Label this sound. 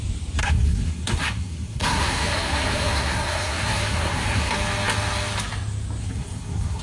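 cordless drill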